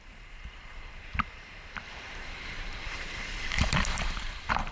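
A breaking ocean wave crashing over the camera. A single sharp splash comes about one and a half seconds in, then rushing whitewater builds from about halfway through. It peaks with hard splashes around four seconds in, with one more splash shortly after.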